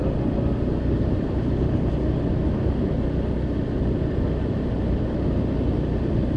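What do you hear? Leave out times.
Motorcycle riding along at a steady pace: a steady low rumble of engine and wind noise.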